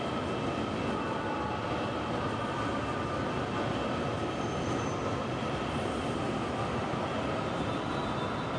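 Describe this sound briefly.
CRH380A high-speed electric train pulling out along the platform and gathering speed: a steady loud rush of running noise.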